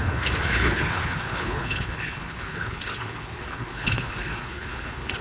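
Ford 3.5L EcoBoost engine, timing cover off, being turned over by hand with a wrench on the crankshaft bolt, so the timing chains and cam phasers rotate; light metallic clicks come about once a second over low handling noise.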